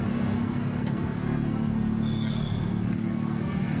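Motor engine running steadily, its low hum unchanging over the street noise, with a short high tone about two seconds in.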